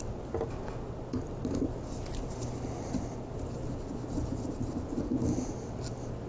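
Phillips screwdriver backing out the small screws that hold the top on a 20 hp Kawasaki carburetor: light scratching and scattered small clicks of the bit in the screw heads and of metal parts being handled.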